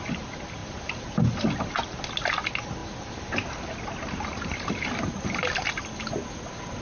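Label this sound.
water splashing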